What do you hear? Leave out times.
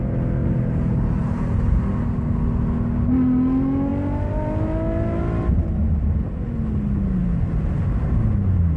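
2004 Infiniti G35 Coupe's 3.5-litre V6, fitted with an aftermarket throttle body and exhaust, heard from inside the cabin under hard acceleration.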